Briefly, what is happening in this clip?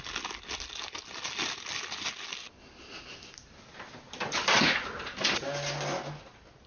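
Plastic bagging and foam packaging sheet crinkling and rustling as a monitor is unpacked by hand.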